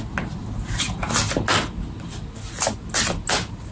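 A deck of cards shuffled by hand: quiet, irregular card flicks and swishes, with a few sharper snaps about one and a half seconds in and again near the end.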